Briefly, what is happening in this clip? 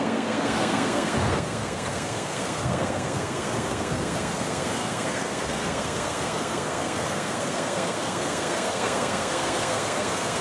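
Steady rushing of fountain water at the World War II Memorial's pools. The character of the noise shifts slightly at a few cuts.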